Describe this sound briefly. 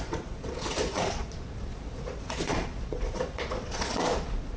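A cat biting and tearing at the edge of a cardboard box it sits in.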